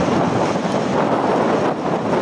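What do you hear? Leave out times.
CAC Sabre jet fighter's Rolls-Royce Avon turbojet running as the jet flies a low, gear-down approach, a steady rushing jet noise.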